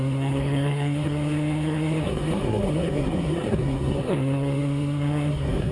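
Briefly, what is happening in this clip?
Formula Basic single-seater race car's engine heard from on board.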